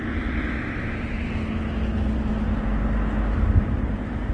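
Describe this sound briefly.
Passing road traffic.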